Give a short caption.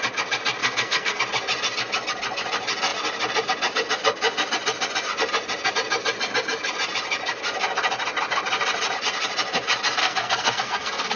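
A hand rasp worked back and forth along the rough live edge of a zelkova slab: a fast, even scraping of steel teeth on wood.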